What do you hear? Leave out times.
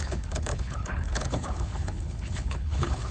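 Scattered small plastic clicks and rattles as engine wiring connectors are unclipped and pulled off by hand, over a steady low hum.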